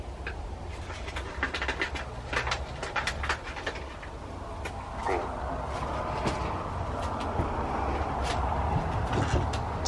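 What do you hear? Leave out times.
Necrophonic ghost-box app playing through a tablet's speaker: short, choppy fragments from its sound bank that come and go at random over a steady low hum.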